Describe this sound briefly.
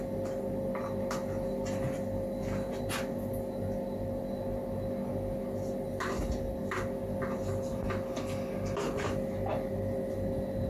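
A steady low hum from a machine or appliance, with a few light clicks and taps scattered through it.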